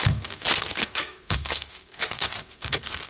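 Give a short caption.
Close rustling and crackling of a cotton shirt being unbuttoned and pulled open. It comes in two short bursts.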